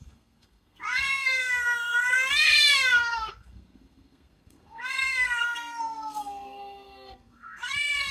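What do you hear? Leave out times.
Two cats in a territorial standoff yowling at each other.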